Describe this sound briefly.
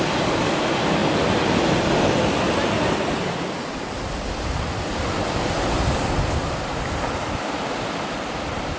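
Surf breaking and washing up a sandy beach: a steady noisy wash that swells and ebbs with each wave.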